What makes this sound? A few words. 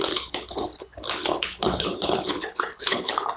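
wrapping paper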